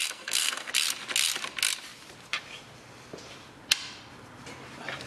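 Ratchet wrench clicking in quick repeated strokes as it tightens the centre bolt of a new engine mount bracket, stopping after about two seconds. A single sharp click follows about four seconds in.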